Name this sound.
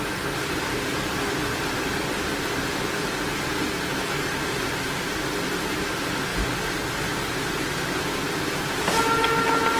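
room tone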